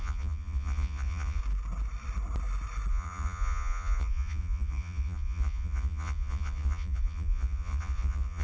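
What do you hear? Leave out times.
Mountain bike riding a dirt singletrack: heavy wind rumble on the bike-mounted camera's microphone over continual rattling and clatter from the bike on the rough ground.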